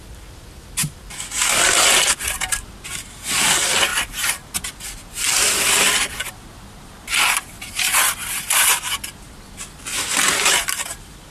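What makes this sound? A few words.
shovel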